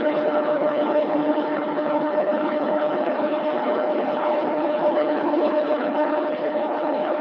Unnamed Road, Coppenbrügge, Germany WIND POWER TURBINE - SOUNDS OF WIND POWER TURBINE
Wind Power Plants Recordings in Coppenbrügge.
ZOOM H4n PRO Recorder
Shotgun Microphone